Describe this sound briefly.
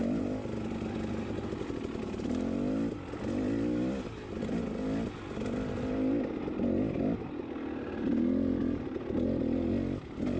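KTM dirt bike engine revving up and down under load as the bike climbs a rocky trail.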